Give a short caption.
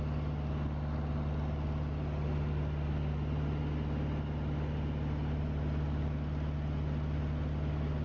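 Aeronca 11BC Chief light aircraft's engine and propeller droning steadily in flight, heard from inside the cabin with airflow noise.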